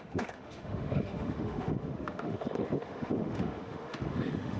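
Skateboards rolling on a concrete skatepark, with scattered clacks and knocks from boards and trucks, over the chatter of onlookers.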